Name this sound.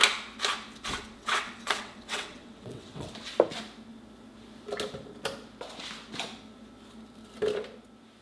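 knife chopping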